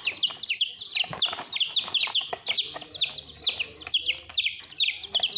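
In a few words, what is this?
chick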